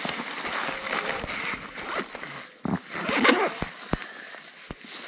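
Rustling of a nylon snowmobile suit and gloves as the gloves are pulled on and adjusted, with a louder rustle about two and a half seconds in and a few short, sharp taps near the end.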